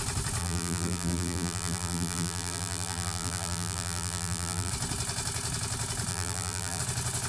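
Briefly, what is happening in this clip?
Engine of a two-wheel walking tractor with a reaper attachment, running steadily at idle.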